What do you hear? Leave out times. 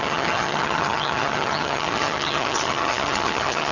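Steady low hum of an idling vehicle engine, with a few faint ticks.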